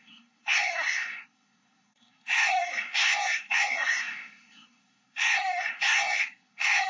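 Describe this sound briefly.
Jackal calling.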